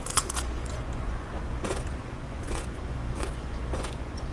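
Close-miked crunching as a piece of fried nurungji (crispy scorched rice) is bitten and chewed: one loud crunch about half a second in, then a few fainter crunches roughly a second apart. A steady low hum lies underneath.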